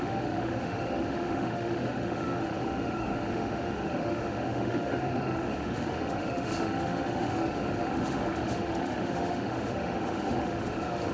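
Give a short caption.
Steady rumble of an airliner flight simulator's cockpit sound, the simulated engine and airflow noise of a climb, with a faint steady tone, scattered small clicks and low talk in the background.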